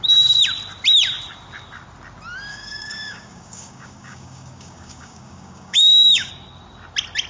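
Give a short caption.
Sheepdog handler's whistle commands.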